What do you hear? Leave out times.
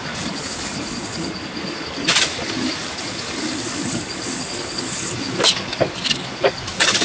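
Thin ebony binding strips being handled and bent by hand over a hot aluminium bending pipe: a scatter of sharp clicks and taps as the strips knock against the pipe and bench, with a soft hiss between them.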